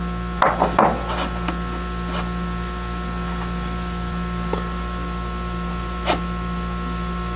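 A steady mains hum, with two sharp knocks about half a second in as a steel MT2 dead center is set down on a wooden workbench beside steel round stock, then a few faint taps.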